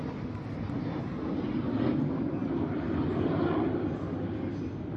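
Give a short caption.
Jet noise from a formation of display jets flying overhead.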